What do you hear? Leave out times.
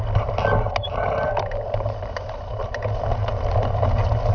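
Mountain bike riding fast over a dirt forest singletrack, heard through a handlebar-mounted camera: a steady rumble of tyres on the trail with rattling and knocks from the bike over bumps.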